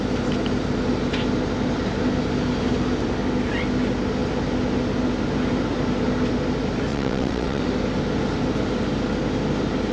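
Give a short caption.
Airport apron bus running, heard from inside the passenger cabin: a steady low hum of engine and air conditioning.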